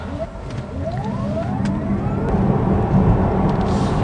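A 2024 VinFast VF8 Plus, a dual-motor electric SUV, accelerating hard from a standstill at full throttle, heard from inside the cabin. A faint motor whine rises in pitch over the first couple of seconds while road and wind noise grows steadily louder.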